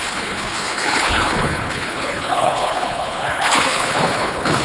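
Inline hockey play in a large hall: knocks of sticks and puck against the floor and boards over the running noise of skate wheels, with players calling out.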